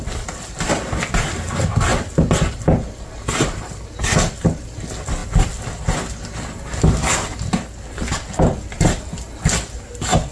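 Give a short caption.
Wooden spoon folding thick fruit cake batter in a plastic mixing bowl.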